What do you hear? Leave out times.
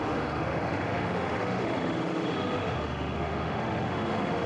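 A NABI 416.15 transit bus's Caterpillar C13 ACERT diesel engine idling steadily while the bus stands at a stop.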